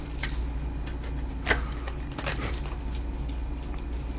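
Plastic lure packaging being handled: a few scattered light clicks and crinkles, the sharpest about one and a half seconds in, over a steady low hum.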